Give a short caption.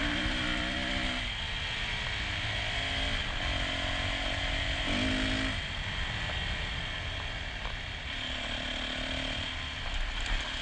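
Dirt bike engine riding on a trail, revving up and easing off again and again, its pitch climbing in sweeps as it pulls through the gears, over a steady rushing hiss.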